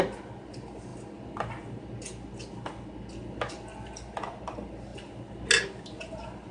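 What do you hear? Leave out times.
Metal spoon clinking and scraping against a plate while eating, in scattered light clicks with a few sharper knocks, over a steady low hum.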